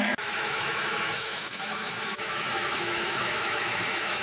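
Toilet flushing and its tank refilling: a steady rush of water. A brighter, louder hiss stops abruptly about two and a half seconds in.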